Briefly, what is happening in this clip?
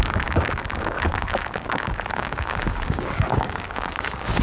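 A hooked largemouth bass splashing and thrashing at the surface beside a bass boat in the rain, heard as irregular splashes, ticks and taps over a light steady hiss of rain.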